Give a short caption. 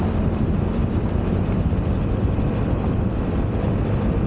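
Ford F-250 pickup driving on a gravel road.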